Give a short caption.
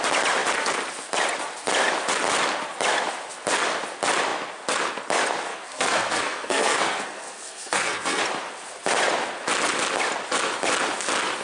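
Two Thor Frigg firework cakes firing at once.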